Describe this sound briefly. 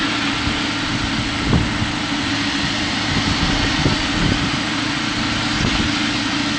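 Kirovets K-701M tractor's YaMZ V8 diesel running steadily under load while pulling a cultivator through stubble. A few brief low thumps break in now and then.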